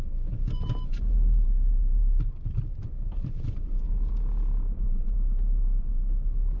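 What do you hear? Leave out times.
Škoda Octavia's 1.9 TDI pumpe-düse inline-four turbodiesel idling with a steady low rumble.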